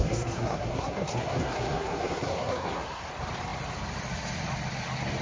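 Cab interior of a Peterbilt 389 semi truck at highway speed: the diesel engine runs with a steady low drone under constant road and wind noise.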